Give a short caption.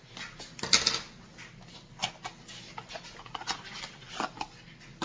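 A small cardboard product box being opened and handled.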